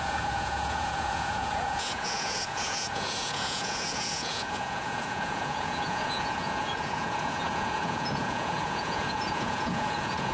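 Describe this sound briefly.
Ride-on live-steam miniature locomotive hissing steadily, with a steady tone running through the hiss.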